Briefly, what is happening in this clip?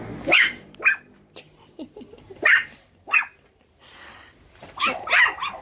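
Small Russian Toy dog barking sharply.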